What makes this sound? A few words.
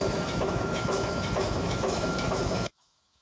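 mesh welding machine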